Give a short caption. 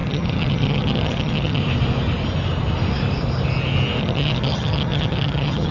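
Wetland insect chorus: a steady high-pitched drone.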